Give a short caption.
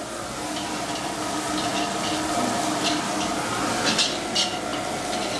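Finely chopped onion sizzling in hot oil in a large kadhai, with a steel ladle stirring it and scraping the pan in repeated short strokes.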